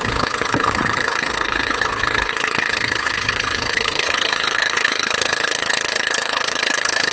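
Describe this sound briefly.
Outrigger fishing boat's inboard engine running steadily under way.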